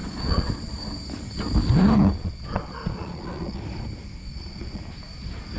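Night insects, crickets or similar, trilling steadily in high continuous tones, over light rustling and clicks. About one and a half seconds in there is a short, loud, low sound that rises and falls.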